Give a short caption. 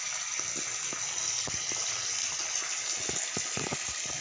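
Water running steadily from a small pipe into a shallow pool dug in an earth floor, a continuous trickling gush used to keep the floor wet and cool.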